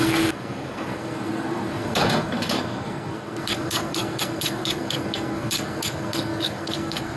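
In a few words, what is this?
spoon scraping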